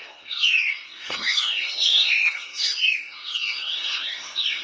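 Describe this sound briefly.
Several birds singing together in a forest, with many quick, downward-sliding whistled notes overlapping one another. A few soft knocks are scattered through it.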